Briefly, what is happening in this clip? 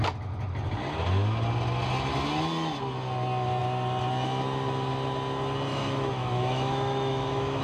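Snowmobile engine being ridden along a snow trail.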